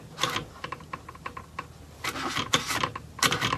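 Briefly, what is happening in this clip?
Watercolour brush working on paper: a handful of short, scratchy rustles with small clicks between them, over a faint low hum.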